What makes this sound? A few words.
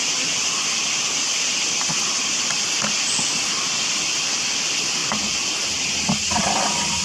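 insects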